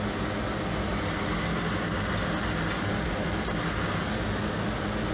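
Steady low mechanical hum, like a running fan or motor, with one faint tick a little under three and a half seconds in.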